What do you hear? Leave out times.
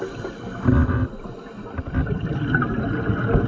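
Scuba diver's regulator heard underwater.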